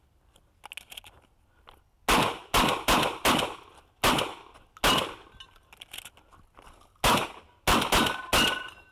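Benelli shotgun firing about ten shots in three quick strings: four shots, then two, then after a short pause four more.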